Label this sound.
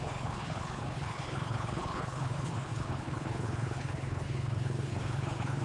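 engine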